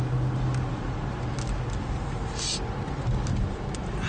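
Hemi V8 engine of a Dodge Challenger heard from inside the cabin, running steadily while the car is driven slowly; its low note is strongest in the first second. A thump about three seconds in.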